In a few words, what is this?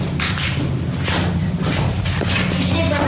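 footsteps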